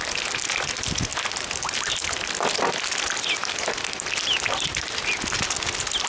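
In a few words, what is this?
duck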